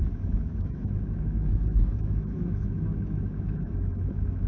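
Steady low rumble of a vehicle driving, engine and tyre noise heard from inside its cab, with a brief louder bump about two seconds in.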